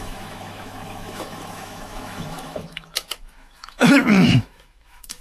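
Indesit washing machine taking in water through its inlet valve: a steady rush of water with a low hum, which stops about two and a half seconds in. A short burst of voice follows about a second and a half later.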